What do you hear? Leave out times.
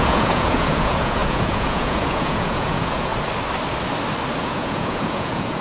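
Ocean surf and wind.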